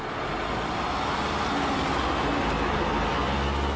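Low rumble of a motor vehicle under a steady wash of noise, the deep part swelling in the second half.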